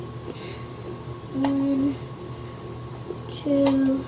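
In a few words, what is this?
humming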